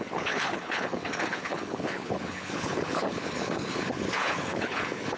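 Heavy construction machinery working: a diesel engine running under a dense, irregular clatter of knocks and rattles.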